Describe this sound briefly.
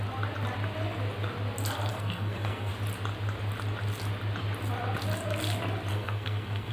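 Eating by hand: soft wet squishes of rice and dal being mixed on a steel plate, and mouth-full chewing, with a few clicky smacks. Under it all runs a steady low hum that throbs evenly.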